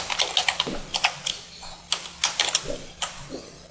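Typing on a computer keyboard: faint keystroke clicks in quick, uneven runs.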